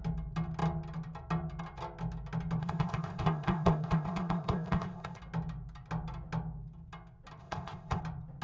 drizzle. rain pipe on the closed school. magnetic contact microphones